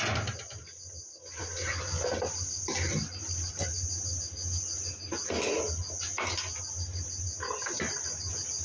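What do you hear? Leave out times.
A wooden spoon stirs shredded cabbage and potato cubes in an aluminium pot, scraping and clicking against the metal.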